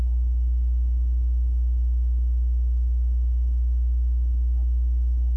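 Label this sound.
hum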